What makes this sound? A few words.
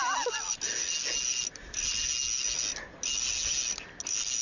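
fishing reel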